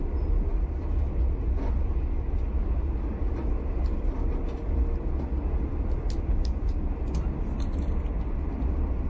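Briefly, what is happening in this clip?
V/Line passenger train running along the track, heard from inside the carriage: a steady low rumble with scattered light clicks and rattles.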